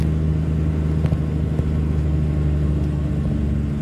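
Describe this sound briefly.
Log truck's diesel engine heard from inside the cab, running steadily under way.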